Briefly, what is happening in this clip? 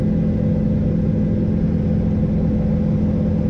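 Helicopter in flight heard from inside the cabin: a loud, steady low drone of rotor and engine, with a thin high whine above it.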